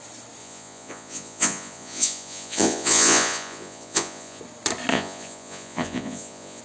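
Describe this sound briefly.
Handling noise on a wooden board: a series of short, light knocks and clicks.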